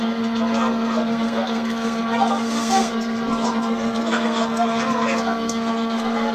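A person eating roast pork close to the microphone: scattered small wet chewing and tearing sounds, with a brighter crackle about two and a half seconds in. A steady electrical hum runs underneath.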